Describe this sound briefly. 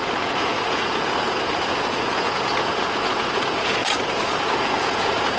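Kitchen knife slicing raw beef on a wooden cutting board, its blade clicking against the board now and then, along with sharp clicks as the meat strips are handled and gathered into a wooden plate. A steady rushing background noise runs underneath.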